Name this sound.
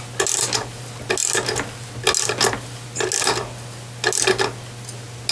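ratchet wrench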